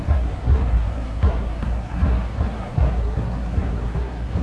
stere-atmo-schoeps-m-s-forest-drums
distant drums in Forrest